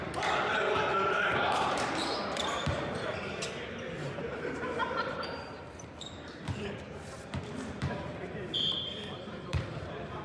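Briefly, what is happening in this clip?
Players' voices in a large, echoing gym.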